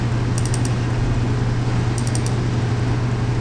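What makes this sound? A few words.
computer keyboard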